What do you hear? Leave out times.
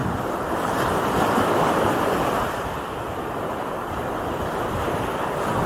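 Small Gulf of Mexico waves breaking and washing up onto a sandy shore.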